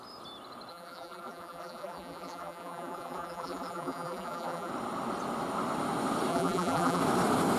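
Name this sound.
train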